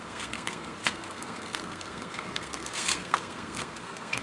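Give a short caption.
Soft rustling and scattered light clicks of thin lavash flatbread being folded and rolled around vegetables and cheese by hand, with occasional small taps against a plate.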